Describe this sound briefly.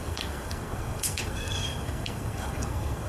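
Light handling noises from the compression-tester air adapter hose being fitted into the spark plug hole: scattered faint clicks and taps.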